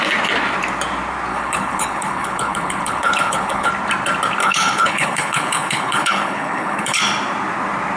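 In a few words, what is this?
spoon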